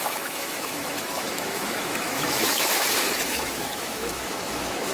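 River water rushing and lapping over rounded stones at the shallow edge: a steady rush that swells briefly at the start and again about two and a half seconds in.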